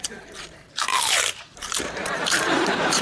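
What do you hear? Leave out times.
Loud crunching and chewing of a crunchy snack eaten from a bag.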